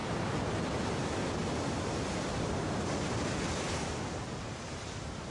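Ocean surf: a steady rush of waves that swells to a peak about two and a half seconds in and eases off near the end.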